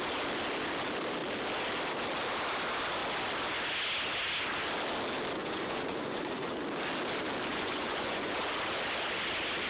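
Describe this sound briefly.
Loud, steady wind roar on the microphone together with the running noise of a vehicle driven fast on a dirt trail.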